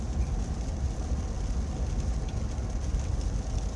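Steady low road rumble and engine noise inside the cabin of a moving car on a rough road.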